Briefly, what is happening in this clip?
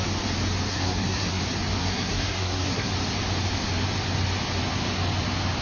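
Thames Clipper river bus under way: its engines give a steady low drone over a constant rush of water and air.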